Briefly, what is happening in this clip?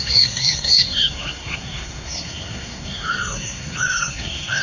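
Wild birds calling over a faint outdoor background.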